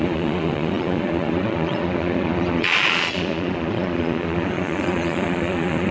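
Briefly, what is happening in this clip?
WAP-5 electric locomotive standing at the platform with its equipment running: a steady hum and rush with a constant low tone.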